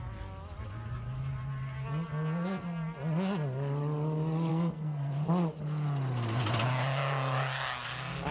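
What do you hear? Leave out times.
Desert race vehicles' engines revving hard as they pass over a jump, the engine pitch rising and falling with the throttle.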